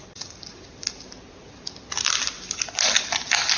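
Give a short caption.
Plastic instant-noodle wrapper and a paper soup-powder sachet crinkling and rustling as they are handled and torn at, in several bursts with short pauses between.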